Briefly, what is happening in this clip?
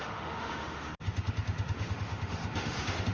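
Honda CG125's single-cylinder four-stroke engine running.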